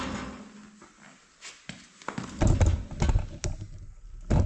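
A few dull thumps and knocks, with a cluster of heavy ones a little past halfway and another pair near the end, as a man shifts about and settles onto a low seat beside the bike.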